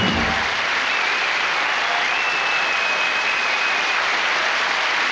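A band's closing number ends about half a second in, and a studio audience applauds steadily.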